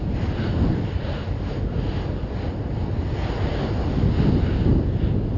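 Choppy lake water sloshing and splashing in small waves close to the microphone, with wind buffeting it.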